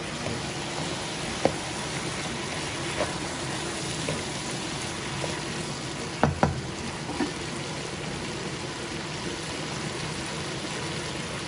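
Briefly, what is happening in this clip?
Pork and vegetables stir-frying in a wok.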